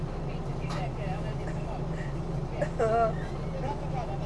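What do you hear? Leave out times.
City bus engine idling with a steady low hum, heard from inside the passenger cabin while the bus stands still, with faint voices and a few brief knocks over it.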